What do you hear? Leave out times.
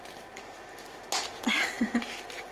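Scattered handling noises on a craft table: light taps, clicks and rustles as a chipboard panel, cloth and a plastic glue bottle are moved about.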